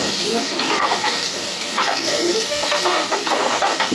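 Food sizzling as it fries in a pan, a steady hiss with repeated clinks and scrapes of a utensil against the pan.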